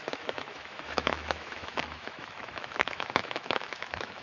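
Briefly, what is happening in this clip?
Rain pattering.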